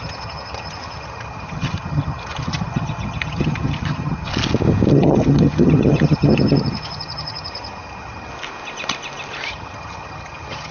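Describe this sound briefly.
Footsteps on pavement among scattered clicks, with a few short high trills now and then.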